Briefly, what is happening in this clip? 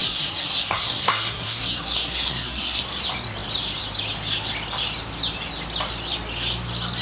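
A dense chorus of small birds chirping continuously.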